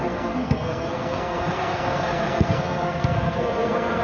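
A football kicked twice on artificial turf during play, sharp thuds about a second in and again past halfway, over a steady background hum and faint players' voices.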